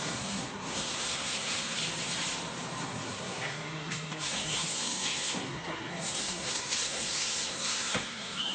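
CNC spring-forming machine running, feeding steel wire and coiling and bending it into hooked springs. It comes in three noisy passes of a second or so each, with a few sharp clicks.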